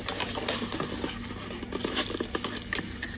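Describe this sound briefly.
Cardboard boxes and paper packaging rustling and scraping as they are handled, with small clicks and knocks as a knife is drawn out of its box.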